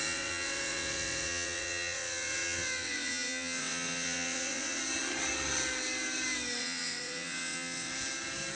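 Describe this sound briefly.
Align T-Rex 600 nitro RC helicopter in flight, its glow engine and rotor head running with a steady pitched whine.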